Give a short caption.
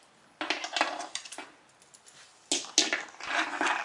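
Rustling and scraping of a nylon dog harness being worked over a small dog's head and body, in a few irregular bursts with some sharp clicks.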